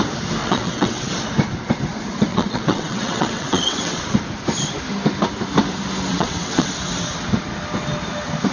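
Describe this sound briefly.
High Speed Train with Class 43 diesel power cars running along the platform. Its coach wheels clatter over the rail joints in a long run of sharp clicks.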